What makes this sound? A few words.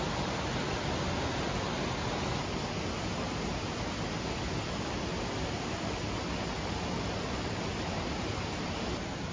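waterfall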